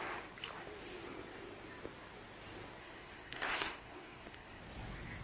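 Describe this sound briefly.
A bird calling.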